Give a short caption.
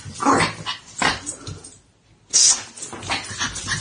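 Pug puppy barking and yipping in short bursts as it plays with a stuffed toy.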